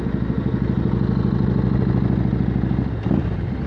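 Yamaha Road Star's V-twin engine running under way, its firing pulses getting louder over the first few seconds, then easing off with a single sharp thump just after three seconds in.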